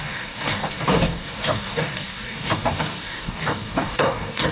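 Irregular sharp knocks and clanks, typical of work going on in a workshop, with a few louder strikes about a second in and one near the end.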